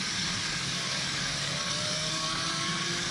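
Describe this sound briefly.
Motorcycle engine running at road speed under a steady rush of wind. Its note rises several times as it accelerates.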